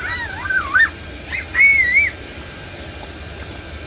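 Whistling in two short phrases, about a second each, the notes sliding up and down in a wavy line, then stopping about two seconds in; a steady low hum runs underneath.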